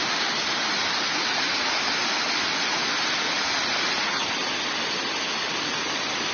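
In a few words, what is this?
waterfall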